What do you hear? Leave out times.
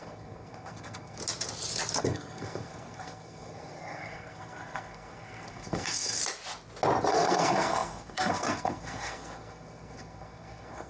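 Hand tools, a steel combination square, tape measure and pencil, being handled on a plywood sheet as it is measured and marked: scattered clicks and knocks of tools set down on the wood, with a few short scraping rubs.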